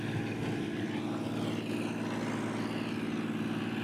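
Motorbike engine running at a steady speed while riding, with wind rushing over the microphone.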